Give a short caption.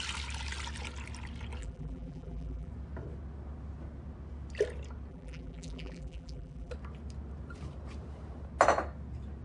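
Soy milk poured from a glass bowl into a metal pot.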